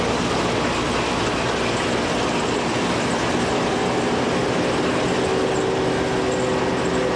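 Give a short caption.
DEUTZ-FAHR PowerLiner Climber combine harvester running while it harvests. Its engine and threshing machinery make a steady, unbroken din with several steady humming tones.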